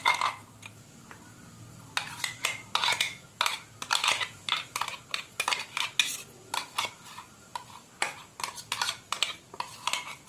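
A metal spoon scraping and clinking against the inside of a stainless-steel mixer-grinder jar, a few sharp strokes a second, as ground chutney is scraped out. There is a short pause about half a second in.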